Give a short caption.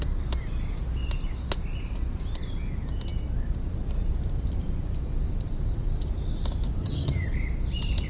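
Small garden birds chirping and singing off and on, over a steady low outdoor rumble. Scattered sharp clicks and taps run through it.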